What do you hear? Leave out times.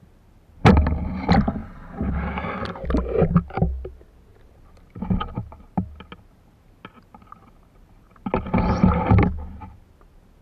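Shallow seawater splashing and sloshing in irregular bursts.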